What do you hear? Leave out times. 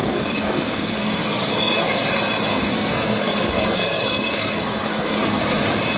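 Westland Sea King Mk42 helicopter flying with a vehicle slung beneath it: the steady chop of the main rotor over the whine of its twin turboshaft engines, loud and unbroken.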